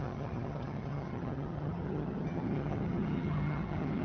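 Busy city street ambience: steady road-traffic noise, with a vehicle engine's low hum coming in about halfway through.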